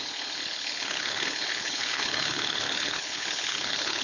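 Ratchet wrench with a 10 mm socket on an extension, clicking steadily without a break as it backs out a bolt holding the radiator cooling fan.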